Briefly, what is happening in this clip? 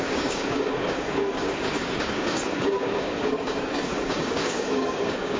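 LNER Peppercorn A1 three-cylinder 4-6-2 steam locomotive 60163 'Tornado' passing with its train.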